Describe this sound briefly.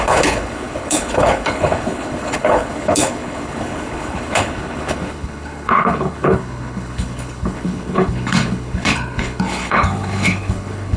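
Metal clanks and knocks from a hot sandwich maker being handled: lifted off the gas stove's grate, opened and the toast turned out.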